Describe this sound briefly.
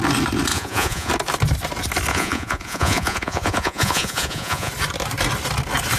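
Cardboard box being opened by hand.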